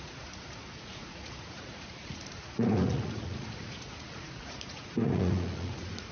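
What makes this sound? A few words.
taiko drum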